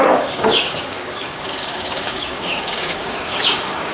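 A wire birdcage clatters and rattles for about a second as it is carried through a doorway. After it, small birds chirp a few times, short high falling notes.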